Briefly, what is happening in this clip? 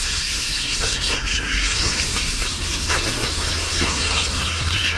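Open-air waterside ambience.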